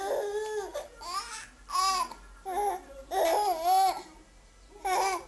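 A baby babbling and giggling in about six short, high-pitched bursts of voice.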